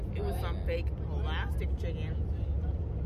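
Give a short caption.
Steady low rumble of a charter bus heard from inside the passenger cabin, with voices talking over it on and off.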